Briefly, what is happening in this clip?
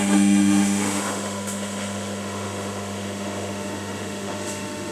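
Samsung WF80 front-loading washing machine in its wash phase: the drum motor hums steadily as the wet load tumbles and sloshes in the drum.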